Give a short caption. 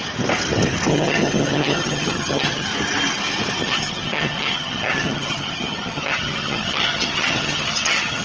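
Green Pakistan Railways passenger coaches rolling past, their wheels clacking irregularly over the rail joints above a continuous low rumble.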